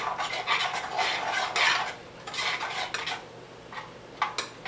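A spoon stirring and scraping curry sauce in a saucepan in quick, uneven strokes, with a few sharp clinks of the spoon against the pan near the end.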